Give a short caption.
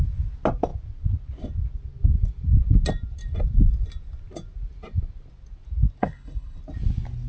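Clinks and knocks of a kettle and camp cooking gear being handled and set up.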